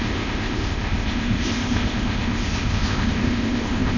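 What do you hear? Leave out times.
Freight train of log-loaded flatcars rolling past close by: a steady, loud rumble of steel wheels on the rails that does not let up.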